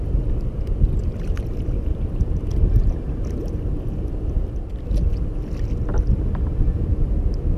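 Kayak being paddled on calm water: splashes and drips from the paddle and water lapping at the hull, over a steady low wind rumble on the microphone.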